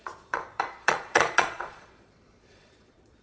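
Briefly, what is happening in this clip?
Metal knife and fork scraping and clinking against a ceramic bowl while cutting a piece of chicken.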